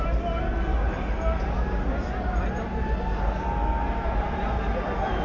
Centrum Kreuzberg, Berlin, Deutschland - May 1st night ambience, party people and police
party people and police playing cat & mouse at Zentrum Kreuzberg
the usual small riots at this day. Nothing much happens.
(Tascam IXJ2, Primo EM172)
1 May, 23:30